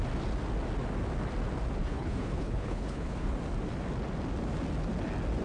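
Rocket engines at liftoff: a loud, steady, deep rumbling noise with no break or change in pitch.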